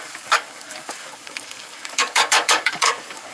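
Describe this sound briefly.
Spoon stirring chili and rice in a non-stick frying pan on a small stove.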